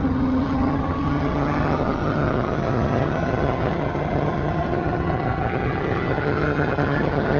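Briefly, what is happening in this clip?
600 cc inline-four sport bike engine running at freeway speed under heavy wind rush.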